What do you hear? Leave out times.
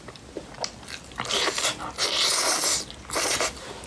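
Close-miked eating of braised meat on the bone dipped in chili oil: biting, chewing and crunching with many short sharp clicks. A few louder, longer mouth sounds stand out.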